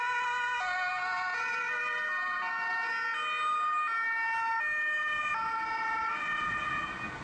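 German two-tone emergency sirens (Martinshorn) of rescue-service vehicles, a box ambulance among them, sounding as they drive past, the pitch stepping back and forth between tones. A low engine hum comes up near the end as the ambulance passes close by.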